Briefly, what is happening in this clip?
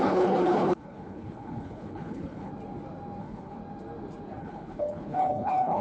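Madrid Metro train slowing, its motor whine falling in pitch over loud rail noise.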